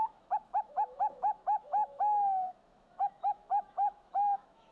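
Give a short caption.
Zebra dove (Bangkok-type perkutut) singing.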